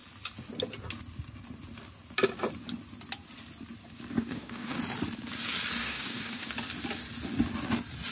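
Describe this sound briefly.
Ribeye steaks sizzling hard on hot cast iron over lump charcoal, in two loud spells with a short break between them.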